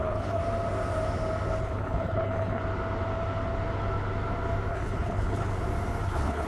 Fremantle Station, Perth, Western Australia - Taking a Train From Fremantle to North Fremantle
Taking the train from Fremantle to North Fremantle. Familiar sounds to the locals.